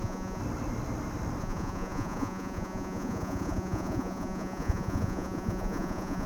琵琶湖, Taitung - Lake night
The park at night, Duck calls, The distant sound of traffic and Sound of the waves, Zoom H6 M/S